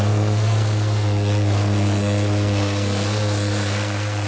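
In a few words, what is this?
pulling tractor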